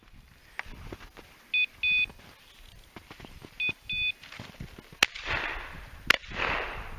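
Dog's beeper collar sounding short double beeps about every two seconds, the point-mode signal that the dog is holding a bird. Then two shotgun shots about a second apart at a flushed pheasant, the loudest sounds here.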